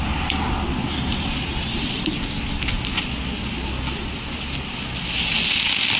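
A firework ground spinner lights about five and a half seconds in with a loud fizzing hiss that swells quickly, and a low whirring tone glides upward as it spins up. Before that there is only a faint background with two sharp clicks.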